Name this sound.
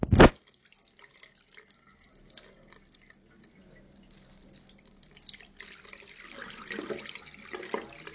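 pouring water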